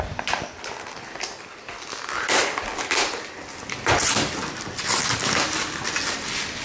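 Small cardboard game box being opened and handled: card rustling and scraping, with two louder scuffs about two and a half and four seconds in.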